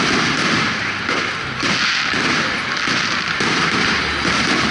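Aerial fireworks shells bursting one after another, about a burst every half second to second, each a sudden bang trailing off in a long echo.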